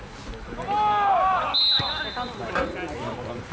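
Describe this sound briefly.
Players shouting calls across a soccer field, in loud, drawn-out cries.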